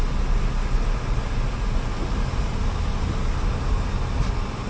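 Steady low rumble inside the cabin of a new Hyundai Elantra as it is driven slowly, engine and tyre noise heard from the driver's seat.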